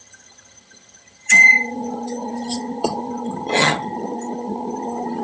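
GE microwave oven's control panel beeps once, about one and a half seconds in, as it is switched on, and the oven then runs with a steady electrical hum. Its high-voltage fuse is pulled, so only the low-voltage side and the magnetron filament are powered for a voltage test.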